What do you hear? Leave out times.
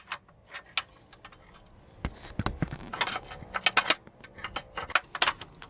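Irregular sharp clicks, clinks and scrapes of hands and tools working the plastic fender liner and fasteners inside a car's front wheel well, to get at the battery behind it.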